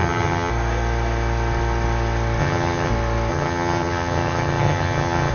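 A 40 hp outboard motor running steadily at speed, driving a fiberglass speedboat, an even engine drone with the rush of the boat's wake under it.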